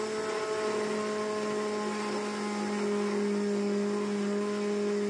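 Maharaja Whiteline electric mixer grinder running, grinding a jar packed with Marie biscuits into powder: a loud, steady motor whine.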